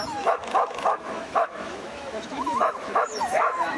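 A dog barking excitedly: four sharp barks in quick succession in the first two seconds, then higher yelping or whining sounds mixed with voices.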